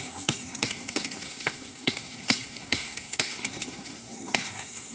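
Zebu cattle grazing close by, tearing off mouthfuls of grass: a string of sharp, short rips at an uneven pace, about two to three a second.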